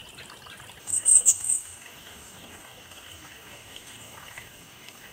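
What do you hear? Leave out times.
Shallow rocky creek trickling faintly over stones.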